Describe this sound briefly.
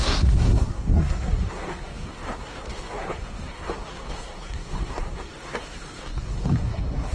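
Footsteps through tall grass and young wheat, the stalks swishing and rustling against the legs.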